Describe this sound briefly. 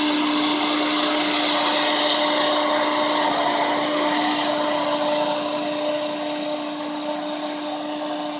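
Eliet BL450 walk-behind wheeled leaf blower running steadily at working speed: a constant engine-and-fan drone with a rush of blown air.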